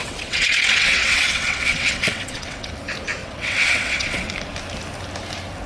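Coarse granular potting soil pouring out of a plastic pot onto a porous lava rock planting: a grainy hiss in two pours, the first lasting about a second and a half, the second shorter about four seconds in.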